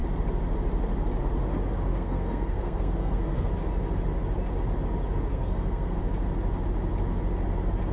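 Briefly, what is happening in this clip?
Semi-truck diesel engine running steadily at low idle, heard from inside the cab as a continuous drone with a deep hum. A few faint ticks sound now and then.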